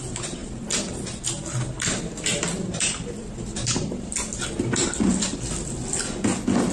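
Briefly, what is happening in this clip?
Close-miked wet eating sounds: a person chewing a mouthful of rice and fish.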